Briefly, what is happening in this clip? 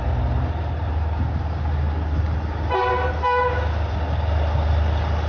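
Big-rig semi trucks' diesel engines rumbling as they roll slowly past.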